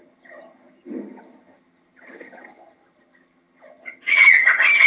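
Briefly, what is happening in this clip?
Grey francolin (Irani teetar) calling.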